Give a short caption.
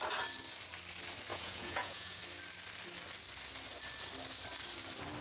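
Chopped garlic and shallots sizzling in hot oil in a wok, stirred with a nylon spatula, with a steady hiss and occasional scrapes and knocks.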